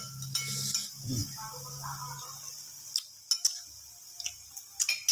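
Spice paste frying with a light sizzle in a wok over a gas burner, with a few sharp clinks of a metal utensil and dishes about three seconds in and again near the end.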